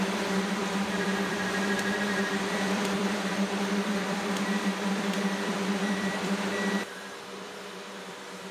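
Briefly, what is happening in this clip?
Heavy construction machinery, a tracked concrete belt placer with its conveyor, running at a constant speed: a steady low machine hum with a faint high whine at times.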